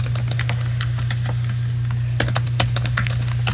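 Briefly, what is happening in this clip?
Typing on a 2012 MacBook Air's built-in keyboard: scattered key clicks in short, irregular runs as a password is entered, over a steady low hum.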